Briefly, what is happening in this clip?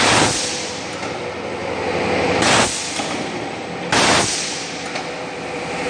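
DIN rail roll-forming line running automatically.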